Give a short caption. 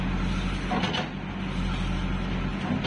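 JCB backhoe loader's diesel engine running steadily as the backhoe digs, with a few sharp clanks from the bucket and arm scattered through.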